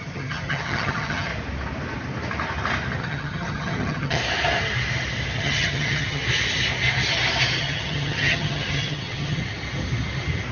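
Steady low rumble of railway station surroundings, with hiss. About four seconds in the sound changes abruptly to a brighter, hissier stretch with scattered light ticks.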